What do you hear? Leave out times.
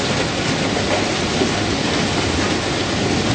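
Steady rain falling during a thunderstorm, an even hiss with no thunderclap.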